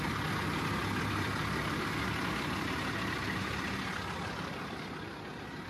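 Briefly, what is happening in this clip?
Diesel engine of a 2006 Peterbilt 379 truck tractor idling steadily.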